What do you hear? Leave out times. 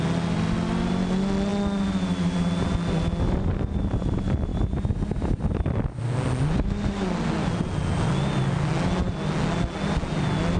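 Quadcopter's electric motors and propellers humming, heard from on board, the pitch wavering up and down continually as motor speeds change, with a thin high whine and wind noise on the microphone.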